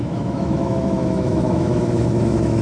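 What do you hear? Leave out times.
Go-kart's 1000cc motorcycle engine running and revving as it drives.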